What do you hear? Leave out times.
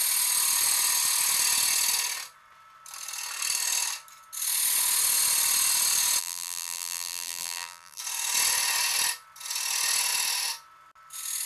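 Bowl gouge cutting a large red oak bowl blank spinning on a wood lathe.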